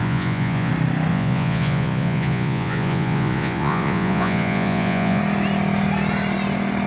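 A small engine running steadily, its pitch rising a little about three and a half seconds in.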